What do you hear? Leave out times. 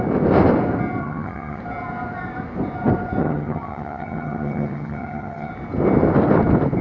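Enoden (Enoshima Electric Railway) electric train running, heard from inside the carriage.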